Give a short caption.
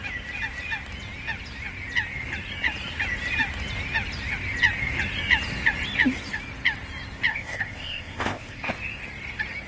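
Woodland birds chirping and calling: a steady scatter of short, quick, high chirps, with a few soft knocks.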